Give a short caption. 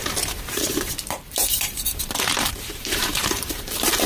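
Bare hands crushing and crumbling chunks of dyed chalk into powder: irregular crunches and crackles, with soft gritty rustling between them.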